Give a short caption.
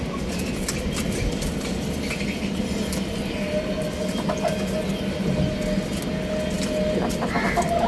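Young roosters clucking and calling on and off.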